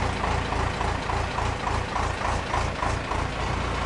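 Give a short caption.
Tractor diesel engine running steadily.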